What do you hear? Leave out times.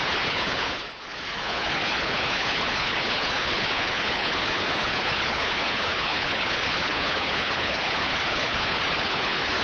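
Loud steady rushing noise of wind buffeting the microphone on an open boat at sea.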